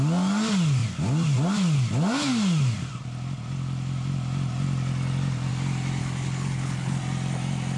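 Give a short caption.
Yamaha YZF-R6 inline-four engine with a GYTR slip-on exhaust idling steadily.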